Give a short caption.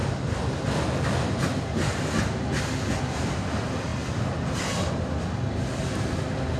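Freight train of autorack cars rolling past at close range: a steady rumble of steel wheels on rail.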